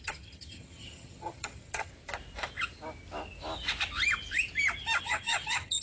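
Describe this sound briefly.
Young Javan myna singing hard, a long rapid run of short chattering, squeaky and whistled notes.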